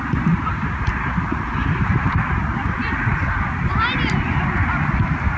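Sports-field ambience: distant players' voices and play carry across the field over a low irregular rumble, with a few short, high rising calls about three and a half seconds in.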